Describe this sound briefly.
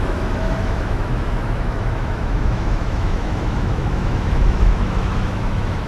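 Steady low rumble of a car driving on a snowy road, engine and tyre noise heard from inside the car, with a few brief swells.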